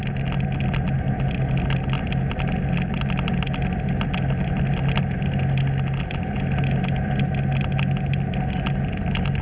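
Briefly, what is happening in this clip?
Engine of a slow-moving vehicle running steadily, a constant low hum with a steady noisy rush over it.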